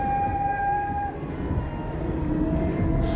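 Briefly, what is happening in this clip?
Steady low rumble of wind on a ride-mounted microphone, with a steady mechanical whine from the SlingShot ride as the capsule is lowered.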